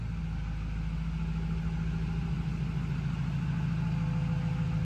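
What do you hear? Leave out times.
Race truck's Duramax diesel engine running at a steady idle, just started after a no-start that was traced to a switch that had been pushed.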